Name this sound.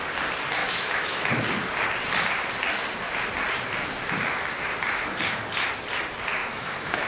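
audience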